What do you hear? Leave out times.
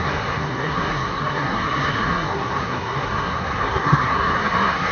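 Motorbike engine running steadily at cruising speed, with the rush of wind and tyre noise on the bike-mounted microphone.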